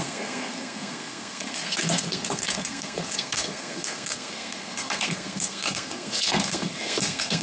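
Cat's claws clicking and scrabbling on a hard floor as it dashes and pounces in play: irregular quick clicks and taps that start about one and a half seconds in.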